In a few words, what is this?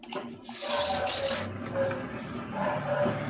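rustling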